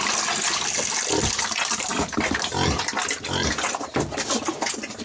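Piglets grunting and jostling as they feed at a trough, while wet slop is poured in from a bucket.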